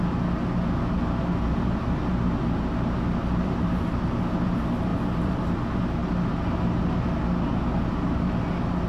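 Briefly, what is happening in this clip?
Steady interior running noise of an MBTA Red Line subway car moving at low speed: a constant hum from the traction equipment over wheel and track rumble. The train is crawling because of a switching problem on the line.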